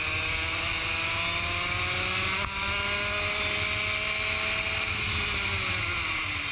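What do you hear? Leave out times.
Vortex ROK 125cc two-stroke kart engine under full throttle.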